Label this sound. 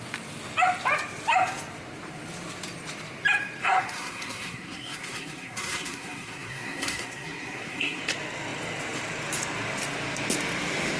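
dog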